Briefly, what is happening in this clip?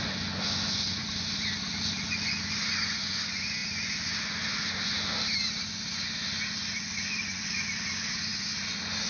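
Compressed air hissing from a hose as it blows dust out of a sugarcane harvester's cylindrical engine air filter element, the hiss wavering as the nozzle is worked around inside the filter. Underneath, an engine runs steadily.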